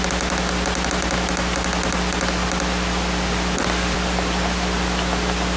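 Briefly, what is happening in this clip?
Small metal screws clicking as they are handled and dropped into the screw holes of a Toughbook CF-19's rear cover.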